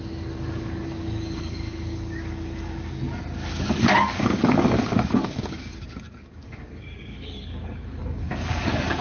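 JCB telehandler's diesel engine running steadily as its tipped bucket dumps a load of red clay bricks onto a concrete roof slab: a loud clatter of bricks tumbling and knocking together from about three and a half to five and a half seconds in, and a shorter clatter near the end.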